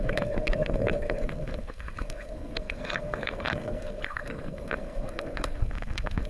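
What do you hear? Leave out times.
Underwater sound picked up by a camera held below the surface while snorkeling.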